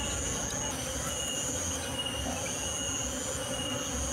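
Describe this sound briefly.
Asian honey bees (Apis cerana) buzzing steadily around an opened wild comb, over constant high-pitched insect trilling from the grass. A few faint knocks of wood being handled.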